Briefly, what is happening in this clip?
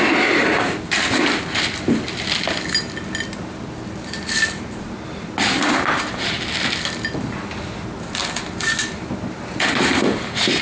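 Granular bonsai soil, a mix of Fujiyama soil and akadama, being scooped into a plastic bonsai pot and worked in around the roots by hand: scattered clicks and rustles of hard grains.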